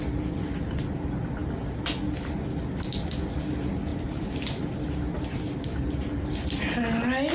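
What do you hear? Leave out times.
A knife cutting through capped wax honeycomb along a wooden frame: faint, soft squishing and scattered small clicks over a steady low hum.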